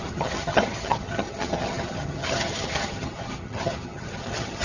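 Artificial pine garland being fluffed and pressed into a wooden box by hand: an irregular crackling rustle of plastic needles with scattered small clicks.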